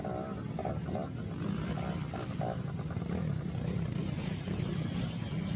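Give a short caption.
Several motorcycles running along together, engines revving.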